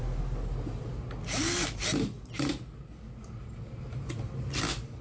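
Cordless drill-driver run in a few short bursts, its motor whirring briefly each time the trigger is pulled, while screws are driven into a table fan's housing.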